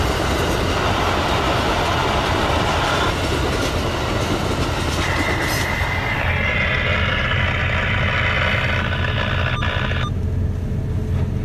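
Amtrak passenger train coaches rolling past on the rails with a steady rumble. A high ringing tone joins about halfway through and cuts off suddenly near the end.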